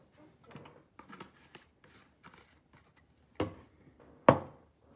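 Painted glass pint jars being handled and moved about on a table, with light rustles and clicks, then two sharp knocks from a jar being set down, the second one louder, near the end.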